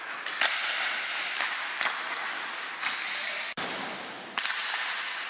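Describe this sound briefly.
Ice hockey practice in an indoor rink: skates scraping and carving on the ice, with sharp cracks of sticks striking pucks and pucks thudding off the boards and nets at irregular moments. Players' voices call out here and there.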